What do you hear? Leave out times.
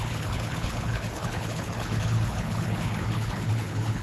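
Water splashing and bubbling in aerated live-seafood tanks: a steady hiss of falling water and rising air bubbles.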